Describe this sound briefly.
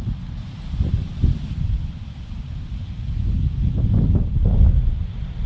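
Wind buffeting the microphone.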